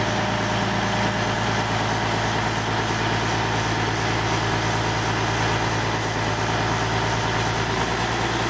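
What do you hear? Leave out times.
Caterpillar 3406 inline-six turbo diesel in a Peterbilt 379 dump truck idling steadily.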